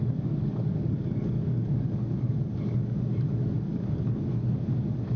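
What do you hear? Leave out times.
Steady low drone of the jet engines and airflow heard inside the passenger cabin of an Airbus A330 in flight, unchanging throughout.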